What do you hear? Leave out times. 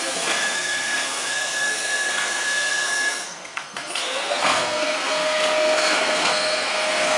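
Dyson vacuum cleaners running: a motor with a steady high whine over the rush of airflow.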